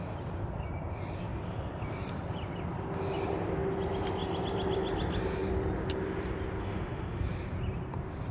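Steady low rumble of distant road traffic with a faint engine hum, and a bird's rapid trill about two and a half seconds in.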